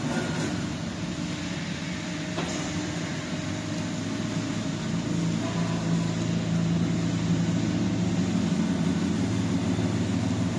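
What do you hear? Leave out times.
A stainless-steel continuous fryer running on a test, its electric conveyor motors and worm gearboxes giving a steady machine hum with a few faint clicks.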